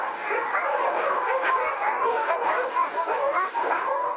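Many sled dogs in a kennel yard yelping and howling together, dozens of high voices rising and falling over one another in a continuous chorus.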